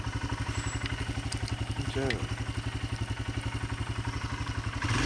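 Motorcycle engine running at low road speed with a rapid, even low beat. About four and a half seconds in it grows louder, with a rush of noise added.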